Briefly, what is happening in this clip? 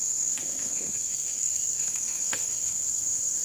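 Steady, high-pitched chorus of insects, with a few light knocks and taps scattered through it.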